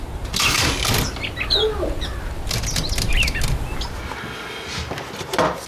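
Paper and a binder handled on a wooden desk: rustling, with a few sharp knocks about half a second in and one more near the end. There are also a few faint chirps.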